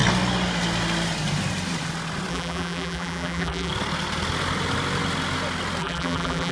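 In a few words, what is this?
tractor engine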